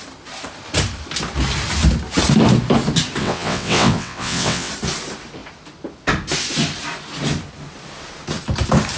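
Knocks, clicks and rattles of a door being handled in a small, echoey bathroom, in two bouts. The sharpest knocks come about two and a half seconds in and again near the end.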